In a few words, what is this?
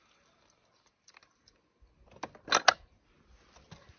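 water splashing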